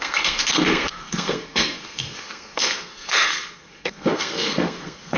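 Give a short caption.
Irregular clicks, knocks and clatter of a plastic tool case being handled and opened on a workbench, with metal sockets rattling in it.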